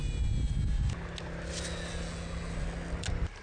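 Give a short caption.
Boat's outboard motor running steadily.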